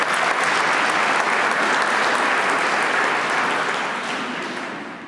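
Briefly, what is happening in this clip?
Audience applauding.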